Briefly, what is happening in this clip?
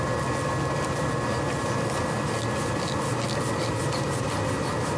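Steady machine hum in a woodworking shop, with faint light clicks as a turned wooden mushroom cap is twisted by hand onto a bottle stopper held on a locked lathe.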